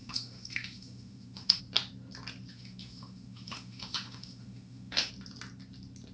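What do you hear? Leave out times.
Wet, soapy hands rubbing and squeezing a bar of Irish Spring Moisture Blast soap to build a lather: irregular squelching, squishing and small wet clicks, with a steady low hum underneath.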